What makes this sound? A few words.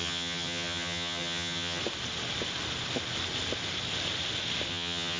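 fountain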